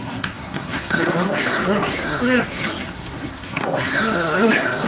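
Chihuahua growling in two spells of about a second and a half each, a warning to keep a puppy away from the chew stick it is holding.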